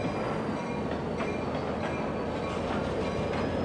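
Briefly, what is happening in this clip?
Diesel freight locomotives pulling slowly away at close range, their engines running under a steady rumble of wheels on rail.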